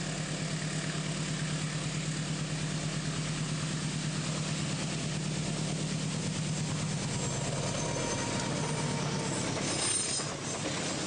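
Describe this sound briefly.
Diesel locomotive passing close with its engine running loudly.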